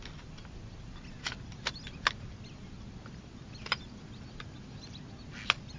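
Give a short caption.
About eight sharp clicks and knocks at irregular intervals, over a steady low rumble.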